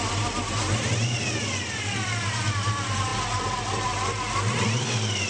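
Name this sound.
car engine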